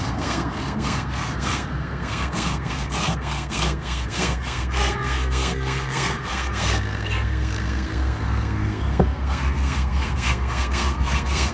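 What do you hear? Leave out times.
Hand saw cutting down through a softwood board in a steady rhythm of push-and-pull strokes.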